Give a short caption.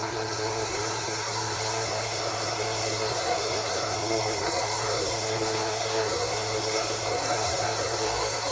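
Litter-Robot automatic self-cleaning litter box running its cleaning cycle: a steady electric motor hum and whir.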